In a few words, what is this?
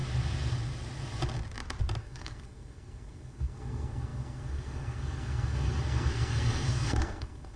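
knife cutting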